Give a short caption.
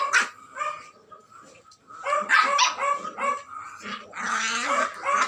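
Two puppies barking in short, rapid bursts as they play-fight.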